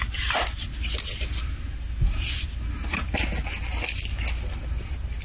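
Handling noise: scattered light clicks and taps as a flip phone is handled and moved, the sharpest about half a second in, over a low steady hum.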